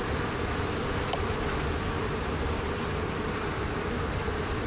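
Honeybees buzzing in a steady hum, with a single short click about one and a half seconds in.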